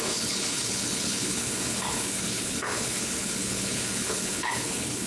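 Butter sizzling as it melts in a hot frying pan, stirred with a metal spoon that clicks against the pan a few times, loudest near the middle.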